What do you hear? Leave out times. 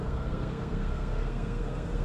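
City street traffic: a steady low rumble of passing cars and other vehicles.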